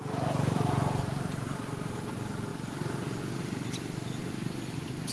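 Steady low rumble of an idling engine with a fast, even flutter, and a few short high chirps about three and a half seconds in and near the end.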